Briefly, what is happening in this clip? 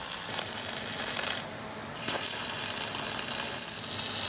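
MIG welding arc crackling as weld beads are run on a steel bar, stopping and restarting a few times between runs.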